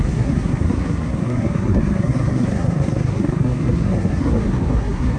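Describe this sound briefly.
Road traffic heard from a moving car: a steady low engine and road rumble, with small motorcycles running close alongside.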